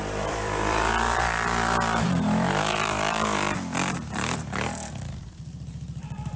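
ATV engine revving hard on a steep hill climb, its pitch rising and falling. After about five seconds it drops to a slow, even low-rev chugging.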